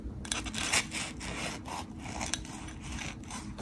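Knife sawing into the crisp, fried breadcrumb crust of a breaded, deep-fried avocado. It makes a faint run of small scratchy crunches.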